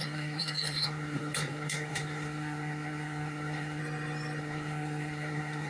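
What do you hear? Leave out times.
Thin steel sheets clinking and scraping against each other as they are handled and set in place.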